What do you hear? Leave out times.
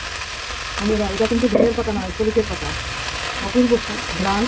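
Vegetables and small fish sizzling as they fry in a pan, a spatula stirring and scraping through them.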